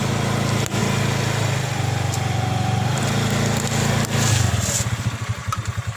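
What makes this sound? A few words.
motorcycle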